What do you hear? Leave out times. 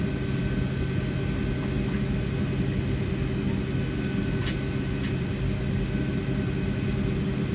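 Boeing 757-300 cabin noise on the ground: a steady engine hum and rumble.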